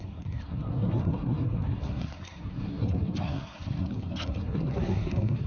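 Wind gusting on the microphone, rising and falling, with choppy sea washing against a small outrigger boat whose engine is off.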